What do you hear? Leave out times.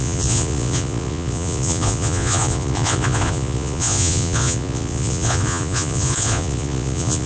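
A cat playing among a cardboard box and loose packing paper.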